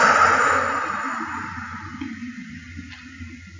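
A long out-breath fading away over about two seconds, then near silence.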